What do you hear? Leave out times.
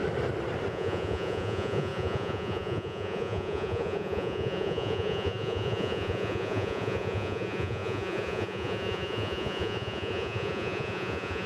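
New York City Subway R160A-1 train arriving into an underground station.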